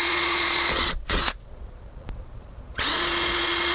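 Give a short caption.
Cordless drill running in three short runs, each at a steady pitch that starts and stops abruptly.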